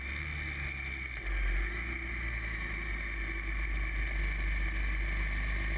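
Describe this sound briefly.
Motorcycle engine running at road speed, mixed with wind noise on the bike-mounted camera's microphone.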